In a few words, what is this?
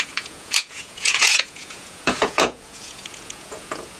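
pistol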